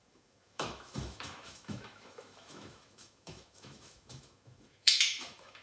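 Dog's paws stepping off and back onto a wooden balance board: the board knocks against the floor, and claws click on the wooden floor and board. A loud, short rustle about four and a half seconds in.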